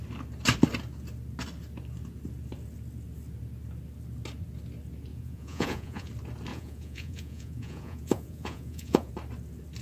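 Kittens scuffling and playing on cardboard and a padded cat bed: scattered light knocks, taps and scratches, with a pair of sharper knocks about half a second in and a few more later, over a steady low hum.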